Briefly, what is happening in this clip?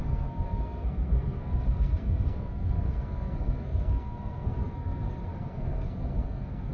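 PESA 2014N Krakowiak tram running, heard from inside: a heavy rumble of wheels on the rails under a steady high whine from the traction drive.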